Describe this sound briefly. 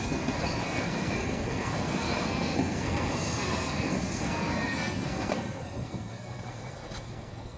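Freight train cars rolling past at close range: a steady loud rumble and clatter of steel wheels on the rails.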